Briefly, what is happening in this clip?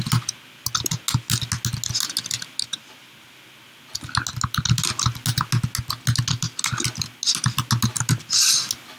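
Typing on a computer keyboard: a couple of lone key clicks.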